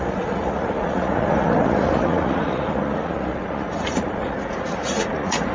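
A steady low background rumble, vehicle-like, with a few light clicks and one sharp click near the end as hands work at parts in the van's engine bay.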